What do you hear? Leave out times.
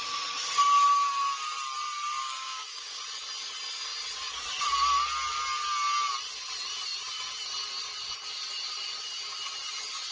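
Parkside PWS 125 E4 angle grinder running a wire brush over a rusty, painted steel bar: a steady high whine with harsh scratching, louder in a few short passes, stripping off rust and paint.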